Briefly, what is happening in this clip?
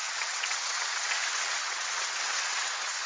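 An audience applauding.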